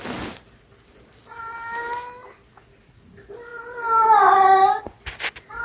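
A domestic cat meowing three times, each call drawn out over about a second. The middle call is the loudest and falls in pitch, and a short click comes just after it.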